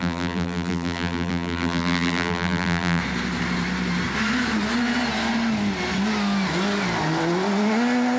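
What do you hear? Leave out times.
Rally cars, one of them a Subaru Impreza, driving flat out through forest-stage bends one after another, engines revving hard with pitch rising and falling through gear changes. The sound changes abruptly several times as one car gives way to the next.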